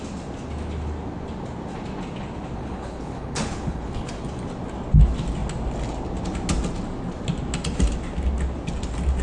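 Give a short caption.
Typing on a computer keyboard: key clicks in irregular runs.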